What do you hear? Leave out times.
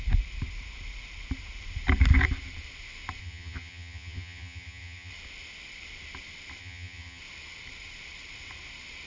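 Waterfall rushing steadily over rock, an even hiss of falling water.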